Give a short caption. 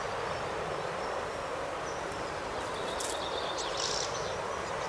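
Steady outdoor background hiss with songbirds singing.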